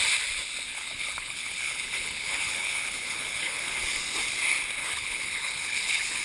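Kiteboard riding a wave: a steady rush and hiss of water and spray under the board, with wind buffeting the chest-mounted microphone.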